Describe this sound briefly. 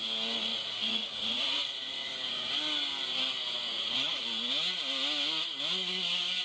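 125cc two-stroke motocross bike engine at race pace on the dirt track, its pitch rising and falling again and again as the rider works the throttle and gears.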